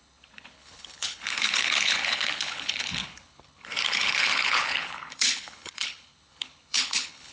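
Wooden toy trains rolling along wooden railway track, pushed by hand: two stretches of rattling wheel noise, with several sharp wooden clacks, one about a second in and the rest near the end.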